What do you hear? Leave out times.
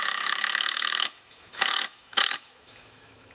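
Cordless drill driving three-inch exterior deck screws through a wooden French cleat into a tree trunk.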